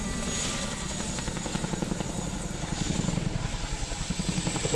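Boeing CH-47 Chinook tandem-rotor helicopter flying overhead, its two rotors making a loud, fast, steady chopping beat.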